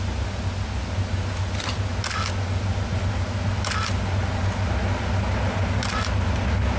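Diesel locomotive engine running with a steady low drone, growing slightly louder as the train approaches. Short sharp clicks come in small groups about every two seconds.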